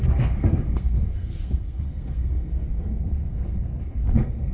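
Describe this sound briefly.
Heritage steam railway carriage pulling slowly out of a station, heard from inside: a steady low rumble.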